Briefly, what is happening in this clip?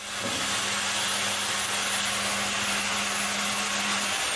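Circular saw, mounted upside down as a makeshift table saw, running and cutting a resin-and-wood handle block into a scale.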